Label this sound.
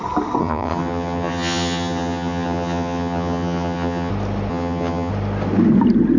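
boat engine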